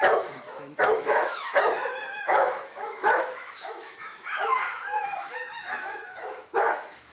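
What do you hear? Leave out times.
Dogs barking repeatedly in short bursts, mixed with higher-pitched yips and whines.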